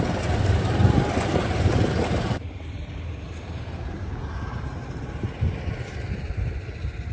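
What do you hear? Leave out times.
Wind buffeting the phone's microphone over the road noise of an open golf cart in motion.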